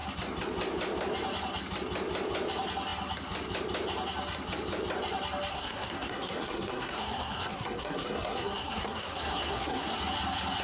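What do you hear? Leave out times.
Mechanical power hammer running and striking hot steel in a rapid, continuous train of blows while a hammer head is forged.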